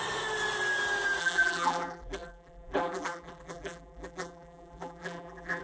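Power drill driving a long structural screw into a wooden ledger board: the motor runs with a steady whine under load, then winds down and stops about one and a half seconds in. A run of small clicks and knocks follows.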